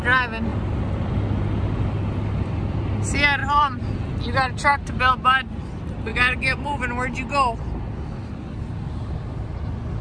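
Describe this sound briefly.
Steady road and engine rumble inside a car's cabin at highway speed.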